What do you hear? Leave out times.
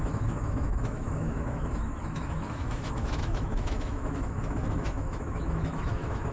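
Steady low rumble inside a moving cable car cabin as it runs along its cable, with faint scattered clicks.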